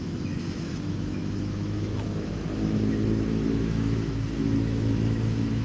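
Steady low drone of an unseen motor engine, growing louder about halfway through.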